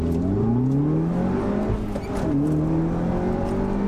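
Audi S1's two-litre turbocharged four-cylinder engine at full throttle in a standing-start launch, heard from inside the cabin. The engine note rises fast, drops sharply with an upshift about two seconds in, then climbs again more slowly in the next gear.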